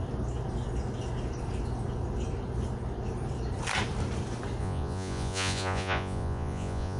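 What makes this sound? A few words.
room tone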